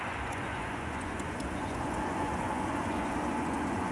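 Rolling noise of a passing InterCity passenger train dying away down the line, a steady rushing haze with a faint steady whine coming in about halfway.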